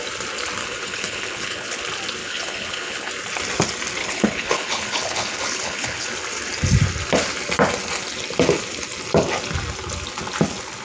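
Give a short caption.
Sweet pork longanisa sausages sizzling in a frying pan. The first part is quieter, with a few sharp clicks.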